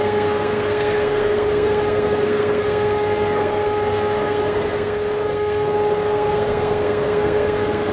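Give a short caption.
Electric drive of a rail-mounted timber transfer wagon running with a steady, even whine over a wash of machine noise.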